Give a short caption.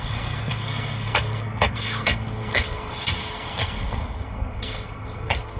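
Irregular sharp knocks and taps of hand tools at work on the roof, some louder strikes among lighter taps.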